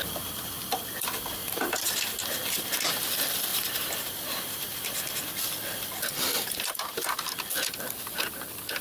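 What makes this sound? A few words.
pipe fittings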